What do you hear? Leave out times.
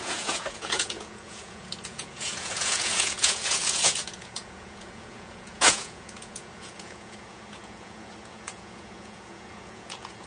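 Scattered clicks and knocks over a steady low hum.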